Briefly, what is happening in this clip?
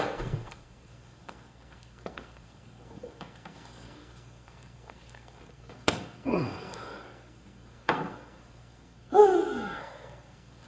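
Scattered clicks and knocks of hand tools and metal parts as the carburetor bank and intake manifold clamps of a Honda CB750 are worked on by hand.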